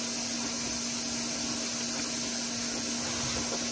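A motor running steadily in the background: a constant low hum under an even hiss, unchanging throughout.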